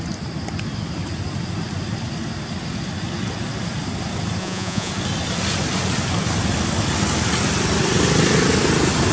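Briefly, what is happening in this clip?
Road traffic passing.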